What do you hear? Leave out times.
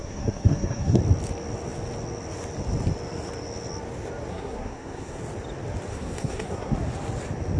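Wind on a phone microphone and a few soft footsteps on pavement.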